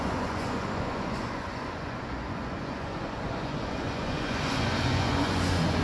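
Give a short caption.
Airbus A330-243 jet engines, Rolls-Royce Trent 700 turbofans, making a steady rushing roar as the airliner climbs away.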